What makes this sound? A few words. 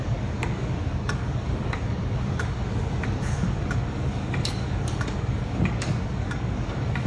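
wall clock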